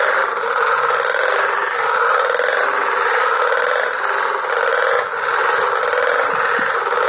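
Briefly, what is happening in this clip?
A dense chorus of many frogs croaking at once.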